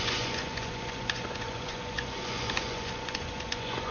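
Small scattered ticks and clicks of a precision screwdriver turning the tiny bottom pentalobe screws back into an iPhone 6, over a faint steady hum.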